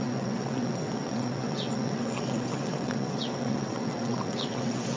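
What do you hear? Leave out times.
Dog eating from her bowl: soft licking and chewing with scattered faint clicks, over a steady hum.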